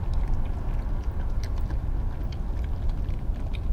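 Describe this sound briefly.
Red foxes eating peanuts from a feeding tray: irregular crisp crunching clicks, over a steady low background rumble.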